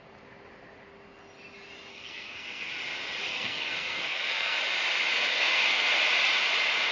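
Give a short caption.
A vehicle passing along the street.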